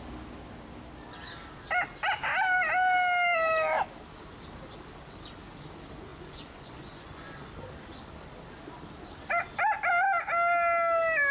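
Silkie rooster crowing twice. Each cock-a-doodle-doo opens with two short notes and ends in a long held note that drops in pitch as it cuts off.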